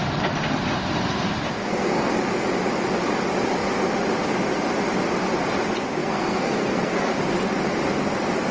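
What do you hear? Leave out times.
Heavy diesel machinery running steadily under load: a Doppstadt DW-3060 slow-speed shredder and a Hitachi ZX250-3 crawler excavator breaking up tree stumps.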